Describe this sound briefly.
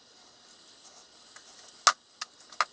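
Hands handling small craft parts on a work board.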